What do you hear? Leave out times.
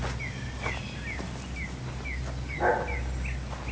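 Songbirds chirping and trilling over and over in the background, with scattered footsteps and shuffling on grass and dirt.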